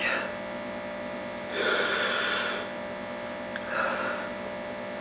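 A man breathing hard against the burn of very spicy noodles: one loud, hissing breath about two seconds in, lasting about a second, with softer short breaths before and after it. A faint steady electrical hum runs underneath.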